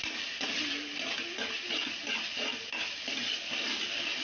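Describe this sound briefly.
Metal spoon stirring and scraping mashed aubergine bharta around an aluminium pressure cooker as it sizzles while frying, in many quick strokes.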